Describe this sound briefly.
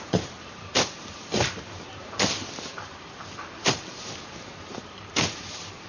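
Long-handled blade slashing through tall dry grass and weeds, a sharp swish with each stroke: about nine strokes at uneven intervals, some in quick pairs.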